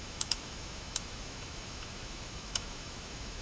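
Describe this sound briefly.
Computer mouse clicking.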